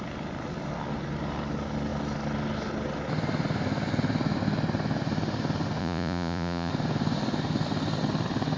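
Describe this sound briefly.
UH-72 Lakota helicopter turbines and rotor running on the ground, a steady engine whine with rotor beat.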